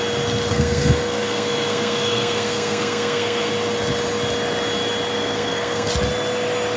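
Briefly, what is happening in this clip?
Vacuum cleaner running with its hose nozzle on the carpet: a steady motor whine with a few scattered clicks.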